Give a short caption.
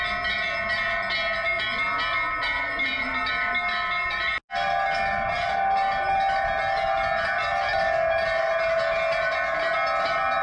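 Many brass temple bells rung over and over at once: a dense, loud, unbroken din of overlapping ringing tones.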